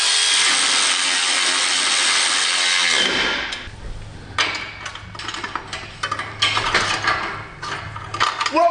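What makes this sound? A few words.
power tool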